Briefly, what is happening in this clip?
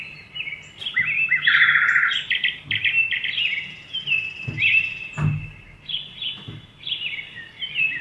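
Songbirds chirping and singing continuously.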